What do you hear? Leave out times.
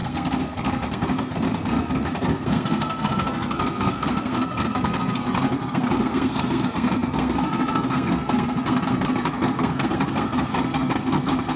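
Twin-turbo sand truck's engine idling, a loud, even running sound with a faint steady high tone above it.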